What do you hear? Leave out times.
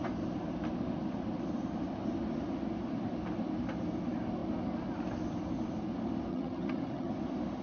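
Diesel engines of several JCB backhoe loaders running together under working load, a steady loud drone. A few short sharp clanks stand out over it.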